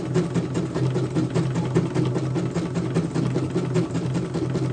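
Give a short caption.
Portable embroidery machine stitching at speed: a fast, even run of needle strokes over a steady hum.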